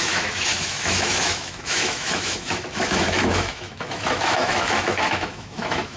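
Toy packaging being handled and opened: irregular rustling and crinkling with small knocks, one firmer knock about three seconds in.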